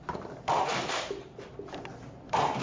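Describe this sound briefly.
Nerf Rival Artemis blaster firing foam balls.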